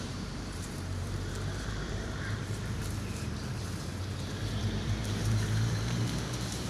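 A low, steady engine hum, growing louder about five seconds in.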